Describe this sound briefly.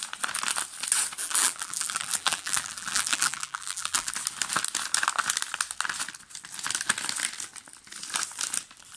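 Bubble-lined padded paper envelope being torn open by hand: irregular, continuous crinkling and crumpling of the paper and bubble-wrap lining, with some tearing and brief pauses.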